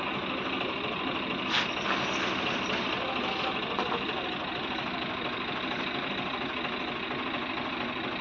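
A machine running steadily, with a short knock about one and a half seconds in and a sharp click about three and a half seconds in.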